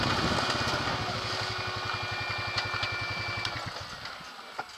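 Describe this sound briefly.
ATV engine idling.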